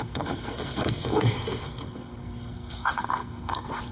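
Plastic interior door trim cover on a Ford F-150 being pressed into place around the door handle: a few sharp clicks and snaps as its clips seat, the loudest about a second in.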